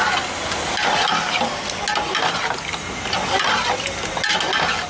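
Long metal ladle stirring thick chicken tikka gravy in a large metal pot, scraping and clicking against the pot many times. The masala is being fried down over the heat.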